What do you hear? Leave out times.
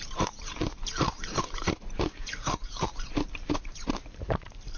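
Close-miked crunching and chewing of frozen basil-seed ice, with dense crackling bites and the ice cubes clicking and scraping as they are broken off the block by hand.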